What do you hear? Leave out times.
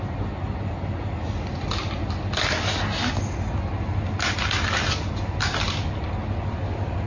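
Steady low hum and hiss, like a fan or air conditioner running.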